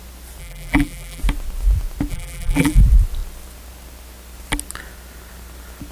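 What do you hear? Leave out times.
Handling noise at the altar: a metal chalice set down, with knocks and low thumps as hands and body press on the altar and its book near the microphone.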